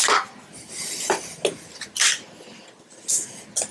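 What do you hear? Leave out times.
Plastic case clips of a Cooler Master QuickFire Rapid keyboard clicking and snapping as a card is pried along the seam between the top sheet and the bottom case. The sharp clicks come at irregular intervals, with light scraping between some of them.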